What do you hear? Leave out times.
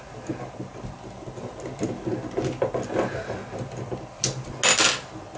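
Plastic K'nex construction pieces clicking and knocking as they are handled and pressed together.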